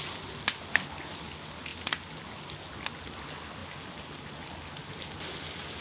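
Meat on the bone sizzling in hot fat in a pot: a steady crackle with a few sharp pops in the first half.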